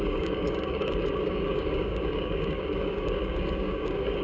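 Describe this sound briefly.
Steady rumble of wind buffeting and road vibration picked up by a camera mounted on a road bike's handlebars while riding.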